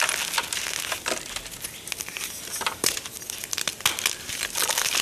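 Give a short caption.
Blocks of dry, crunchy chalk crushed and broken apart by hand: a crumbling crunch throughout.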